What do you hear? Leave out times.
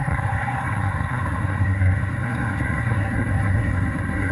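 Honda GL1800 Gold Wing's flat-six running at road speed on a wet road, under a steady rush of wind and tyre noise.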